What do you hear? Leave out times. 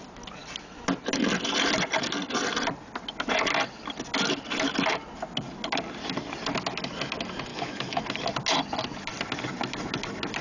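Metal parts of an old HMV gramophone being handled.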